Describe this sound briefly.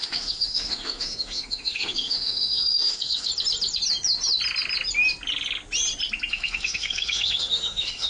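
Timbrado español canaries singing in rapid trills and chirps.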